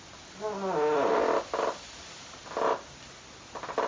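A man's voice: a long, rough groan falling in pitch, followed by a few short voiced breaths. It is the sound of exasperation.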